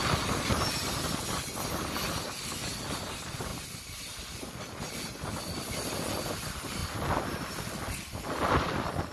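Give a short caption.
Loaded container freight wagons rolling steadily past: a continuous rumble of steel wheels on the rails with a high hiss that swells and eases as the wagons go by.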